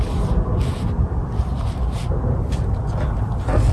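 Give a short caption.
Chinese brush rubbing and dabbing ink onto semi-sized Jen Ho paper to texture a tree trunk: a faint run of short, scratchy strokes.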